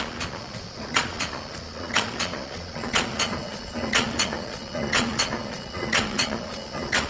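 Sacma SP25/U four-die progressive cold header running: a pair of sharp clacks from its mechanism about once a second, over a low steady hum.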